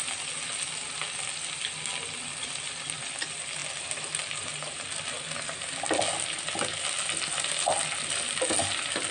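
Rice, onions and green peas sizzling in a hot pot while a wooden spatula stirs them, with a steady hiss. The spatula scrapes and knocks against the pot, more often in the second half.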